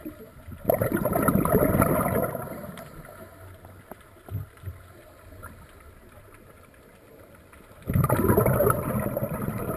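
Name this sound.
water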